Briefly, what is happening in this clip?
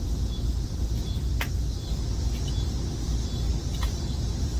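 Steady hiss and low rumble of the open fire under an outdoor wok.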